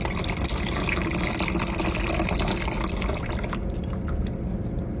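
Canned coconut milk pouring from the can into a pot of soup, splashing into the liquid. The stream thins to a trickle near the end.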